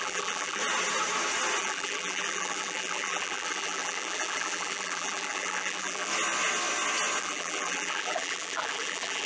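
KitchenAid stand mixer motor running steadily, beating the coconut pie filling. Two short knocks come about eight seconds in.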